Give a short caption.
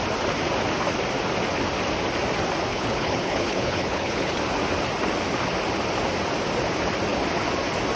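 A river's water rushing steadily, an even noise with no change in level.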